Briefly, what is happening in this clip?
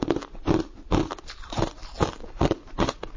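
Chunks of crushed ice being bitten and chewed close to a clip-on microphone: a continuous run of sharp crunches and cracks.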